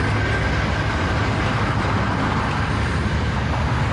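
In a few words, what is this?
crossing bell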